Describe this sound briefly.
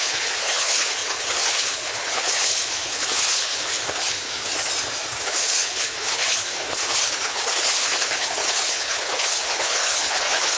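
Intermodal freight cars rolling past at speed.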